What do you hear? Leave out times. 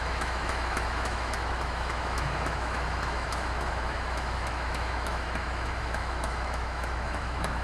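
Congregation applauding steadily.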